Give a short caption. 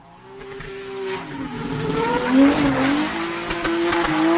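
Racing-car engine sound at a steady pitch, with a few brief dips.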